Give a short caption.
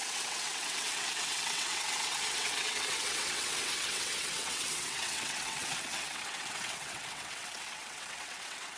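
Truck engine idling under a steady hiss of rain.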